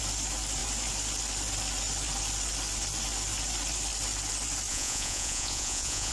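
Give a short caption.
Battered chicken pieces deep-frying in a pan of hot oil: a steady, even sizzle.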